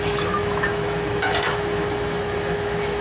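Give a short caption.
Metal timing chain clinking against the sprockets and guides of a Ford 3.0 V6 as it is pulled off by hand.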